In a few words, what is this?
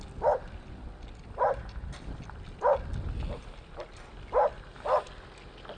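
dog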